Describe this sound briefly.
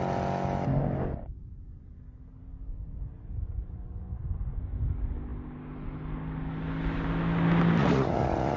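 Chevrolet Camaro Z/28's V8 exhaust under hard acceleration, its note rising through the gears with a drop at each upshift.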